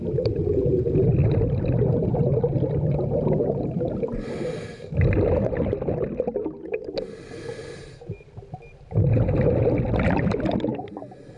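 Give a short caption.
Scuba diver breathing through a regulator underwater.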